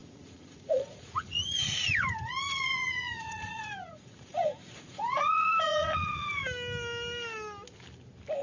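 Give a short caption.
Small child crying in long wails that fall in pitch, three long cries with short breaks between and a couple of brief sobs.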